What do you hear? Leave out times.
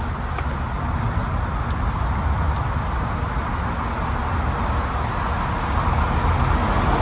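Insects shrilling steadily on one high note over a low background rumble.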